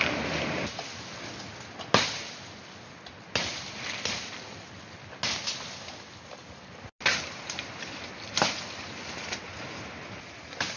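A large knife chopping into wood: six sharp, separate blows, one every second and a half or so. Before the chopping, a stream's steady rush stops abruptly about half a second in.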